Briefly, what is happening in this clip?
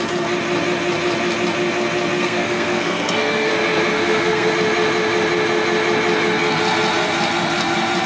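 Toy Miele washing machine running, its small electric motor whirring steadily as the drum turns, the hum shifting in pitch a few times.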